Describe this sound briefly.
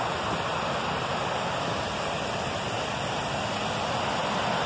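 Waterfall rushing.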